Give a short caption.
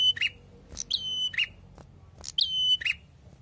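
Caged ashy tailorbird calling.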